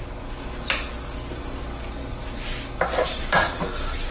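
A few sharp metal clicks and clinks, the loudest about three and a half seconds in, as a washer and nut go onto the top of a tractor's steering shaft over the sector gear and an adjustable wrench is fitted to the nut.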